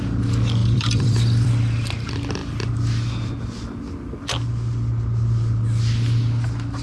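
Steady low hum of a Minn Kota electric trolling motor holding the boat, with light clicks and handling noise from the rod and reel and one sharp click about four seconds in.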